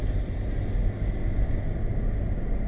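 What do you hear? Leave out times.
Car being driven, heard from inside the cabin: a steady low rumble of engine and tyres on the road, with gusts of strong wind buffeting the car and varying the loudness.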